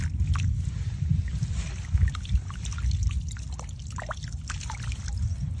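Shallow field water sloshing as a metal-framed hand net is scooped through weeds and lifted out, then water trickling and dripping through the mesh. A splash at the start is the loudest moment, with a steady low rumble under the dripping.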